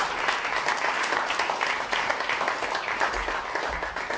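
Audience applauding: a dense, steady patter of many hands clapping that eases off near the end.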